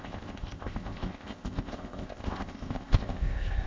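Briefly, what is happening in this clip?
Mountain bike riding a forest trail, with a steady low wind rumble on the microphone and irregular knocks and rattles from the bike over the ground.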